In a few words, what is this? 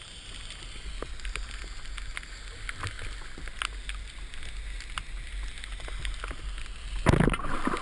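speargun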